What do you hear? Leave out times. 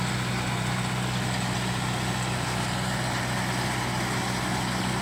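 Tractor diesel engine running steadily while powering a trailed chana harvester, with the harvester's machinery whirring along with it; the sound grows gradually louder.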